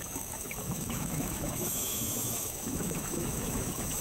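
Scuba regulator breathing underwater: two hisses about a second long, with a low bubbling rumble between them.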